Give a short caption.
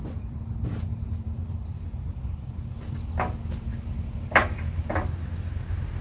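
Steady low hum of an idling truck engine.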